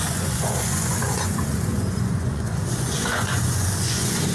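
Water sizzling in a hot steel wok as it is scrubbed out with a bamboo wok brush, with a few short scraping strokes, over a steady low rumble.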